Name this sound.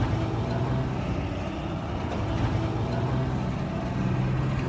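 truck engine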